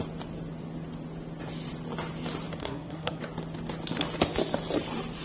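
Hands handling a large cardboard gift box: faint scattered taps and scrapes of fingers on the board, coming more often about three and a half to four and a half seconds in, over a steady low hum.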